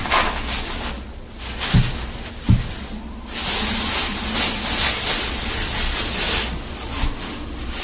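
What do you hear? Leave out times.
Thin plastic produce bags rustling and crinkling in uneven bursts as fruit is taken out of them and set down, with a few light knocks.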